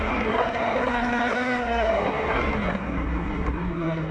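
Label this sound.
motorcycle engine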